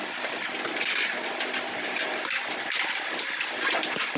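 Small household objects being handled and set down on a dressing table, cosmetics and cosmetic pouches, making a series of short clicks and knocks at irregular intervals. The loudest come about a second in and about three seconds in, over a steady low hum in the room.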